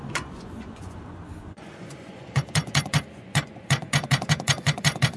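Ratchet wrench clicking on a rear brake caliper bolt. About two and a half seconds in it breaks into a fast, even run of clicks, roughly five a second.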